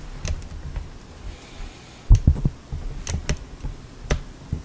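Handling noise at a workbench: scattered light clicks and knocks, with a cluster of three sharper knocks about two seconds in.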